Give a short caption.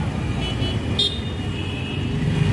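Street traffic.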